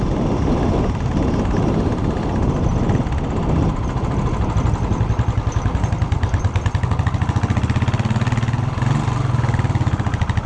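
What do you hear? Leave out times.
Royal Enfield's single-cylinder engine running through its stock exhaust while the motorcycle is ridden, a steady, rapid train of throaty exhaust beats.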